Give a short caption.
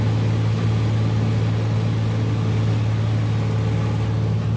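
Cessna 172's four-cylinder piston engine and propeller droning steadily in cruise, heard inside the cabin as a deep, even hum.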